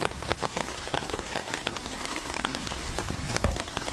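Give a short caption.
Rain pattering steadily, a dense crackle of many small drops striking a surface.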